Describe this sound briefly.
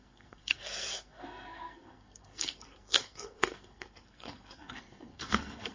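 A person chewing a peeled grilled prawn and other seafood, with wet lip smacks and sharp mouth clicks scattered irregularly throughout.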